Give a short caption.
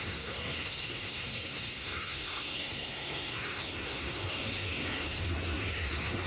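Norfolk Southern double-stack intermodal train's loaded well cars rolling past close by.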